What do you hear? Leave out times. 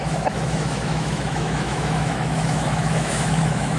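Boat engine running steadily under way at low speed, an even hum, with water washing along the hull and wind on the microphone.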